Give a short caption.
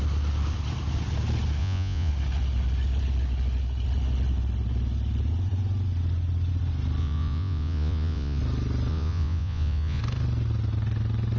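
ATV engine running close by, with a steady low drone. Its pitch shifts up and down a few times as the throttle changes.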